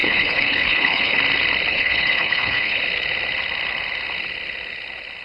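A steady, fairly high static-like hiss that fades out over the last couple of seconds.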